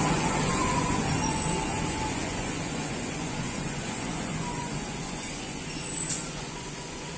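Steady rumble of road vehicle noise that slowly fades.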